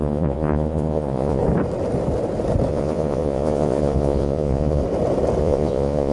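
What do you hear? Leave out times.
Longboard wheels rolling over pavement: a steady rumble.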